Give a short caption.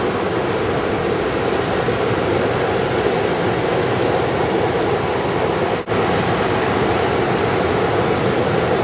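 Steady rush of breaking ocean surf.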